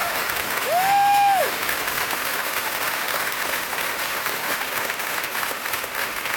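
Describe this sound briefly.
A theatre audience applauding steadily.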